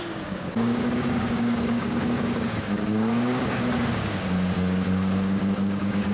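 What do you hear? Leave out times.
Off-road 4x4's engine under load in deep swamp mud, revving up and down again and again while the wheels churn through mud and water.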